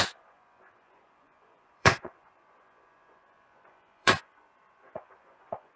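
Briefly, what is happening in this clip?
Plastic frame of an LCD TV's backlight assembly being pressed into place over the diffuser sheets: sharp plastic clicks and snaps. A few small ones come first.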